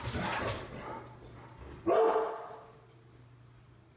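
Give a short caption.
Large yellow Labrador-type dog barking repeatedly, in single barks and quick runs of two or three.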